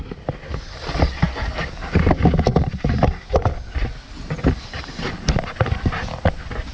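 Irregular knocks, clunks and scrapes of boots and hands on a bulldozer's steel engine hood as someone moves about on it, over a low rumble.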